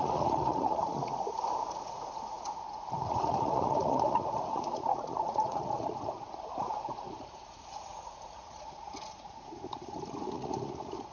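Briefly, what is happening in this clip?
Scuba diver breathing through a regulator, heard underwater.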